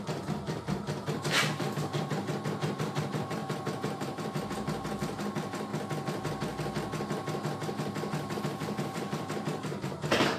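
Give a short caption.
CNY E900 computerized embroidery machine stitching out a design: the needle runs in a fast, even rhythm over a steady motor hum. A few louder clicks break in along the way.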